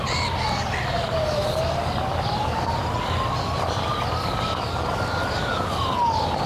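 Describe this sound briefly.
An emergency vehicle's siren sounding a slow rising and falling wail.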